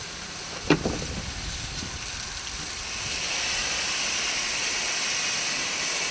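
Steady rushing, hissing noise of firefighting at a burnt-out boat, with one sharp knock about half a second in. From about halfway the hiss grows a little louder and higher.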